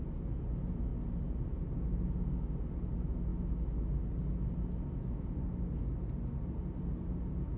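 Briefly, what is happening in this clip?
Steady low rumble and hum of the ferry Blue Dolphin's engines and hull vibration, heard inside a passenger cabin.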